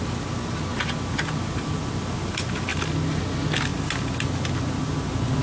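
Computer keyboard keys being pressed: about nine light, irregularly spaced taps over a faint steady hiss.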